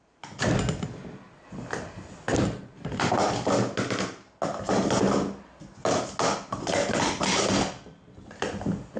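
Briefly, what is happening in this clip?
Plastic sport-stacking cups (Pro Series 2) being rapidly stacked up and down on a stacking mat: fast runs of light clattering taps and knocks, in several bursts separated by short pauses.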